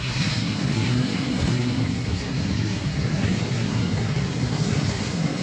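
Several motorcycle engines idling and running at low speed together: a steady low engine rumble.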